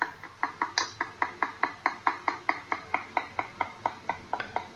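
Rapid, even run of keyboard clicks, about five a second, as a bird pecks the keys of a tablet's on-screen keyboard.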